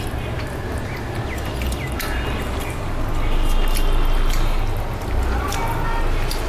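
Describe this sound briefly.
Close-up eating sounds: fingers squishing rice and curry on a steel plate, and wet chewing, with many small clicks and smacks.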